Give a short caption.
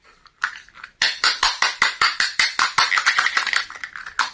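Fingers and palms rubbing and scratching small hard-plastic toy pieces in quick, evenly spaced strokes.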